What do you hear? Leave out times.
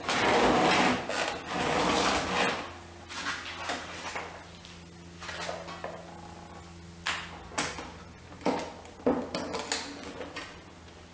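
Hands plugging an extension cord's connector into an electrical box and handling the box.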